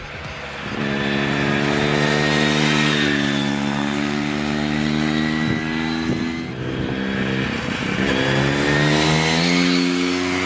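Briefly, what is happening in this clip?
Hercules W2000's air-cooled 294 cc single-rotor Wankel engine running on the road, its note climbing with the revs and dropping back several times, with steady stretches in between.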